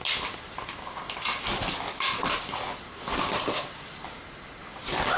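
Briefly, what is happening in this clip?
An Amazon parrot calling in short, irregular bursts as it attacks a plastic bottle, mixed with clicks and knocks of the bottle being bitten and shoved.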